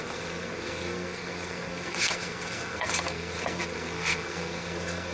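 Small craft scissors snipping through cardstock: a few faint, scattered cuts with light paper rustling, the sharpest snip a little over two and a half seconds in.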